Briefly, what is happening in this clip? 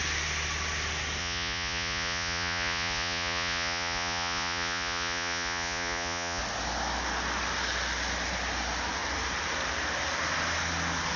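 Steady road-traffic noise.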